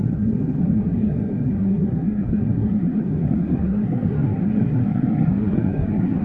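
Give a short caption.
Third-generation Athens Metro electric train approaching through the tunnel and slowing into the station. A low rumble grows louder as it nears, with a whine in several tones that falls steadily in pitch as it brakes.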